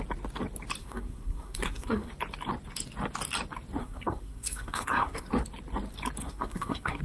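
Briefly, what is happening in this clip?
Close-up wet mouth sounds of eating thick clay paste: chewing, smacking lips and sticky clicks. A faint low hum and sparse clicks run through the first two-thirds. After an abrupt cut, the mouth clicks and smacks come cleaner and more often.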